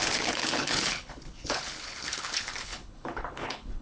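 A deck of tarot cards being riffle-shuffled by hand: a rapid crackling patter of cards falling together. It comes in three runs: about a second at the start, a longer one in the middle and a short one near the end.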